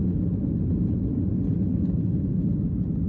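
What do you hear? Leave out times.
Boeing 737-800 cabin noise at takeoff: its CFM56-7B turbofans run at takeoff thrust, a loud, steady low rumble, heard from a rear window seat during the takeoff roll and liftoff.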